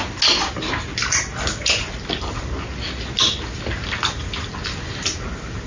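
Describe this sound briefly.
Two people eating fried chicken: wet chewing and mouth sounds with scattered sharp clicks and taps of hands and utensils against a metal tray and a cardboard box.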